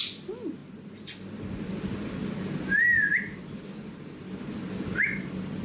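Rose-ringed parakeet calling: a loud harsh burst at the start, then a whistled note that rises and falls about three seconds in, and a short rising chirp near the end.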